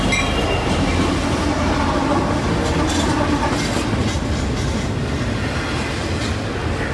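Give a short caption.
A diesel-hauled double-stack intermodal freight train approaches and passes.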